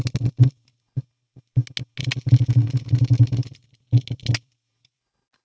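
Screwdriver driving screws back into the bottom case of an ASUS X553S laptop, in bursts of rapid clicking: one near the start, a longer one from about one and a half to three and a half seconds in, and a short one just after.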